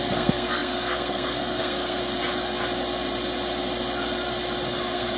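Steady hum throughout, with faint scuffling of dogs moving on bedding and one soft knock about half a second in.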